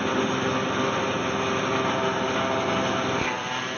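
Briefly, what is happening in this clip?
Multy JG30 forage chopper running steadily with a constant motor hum while chopping green grass stalks fed into its hopper; the cutting noise swells briefly several times as fresh bundles go into the blades.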